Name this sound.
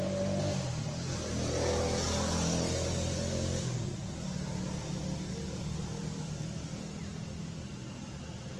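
motor vehicle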